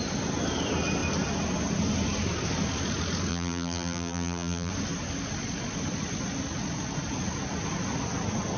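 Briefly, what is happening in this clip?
Outdoor background noise: a steady low rumble like distant road traffic under a constant high hiss.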